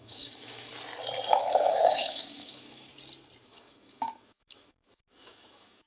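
Milk poured from a jug into a glass blender jar over chopped persimmon and sugar: a faint liquid pour lasting about two and a half seconds, then one light click.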